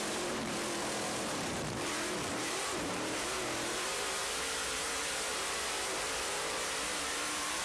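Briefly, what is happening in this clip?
Dirt late model race car's V8 engine heard from inside the cockpit, very loud, at racing speed.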